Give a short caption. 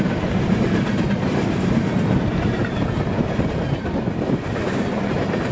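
Freight train cars rolling past close by: steady clatter of steel wheels on the rails, with short faint high-pitched flange squeals now and then.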